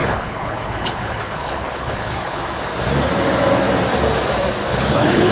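A motor vehicle's engine running with road traffic noise. The hum grows louder about halfway through and again near the end.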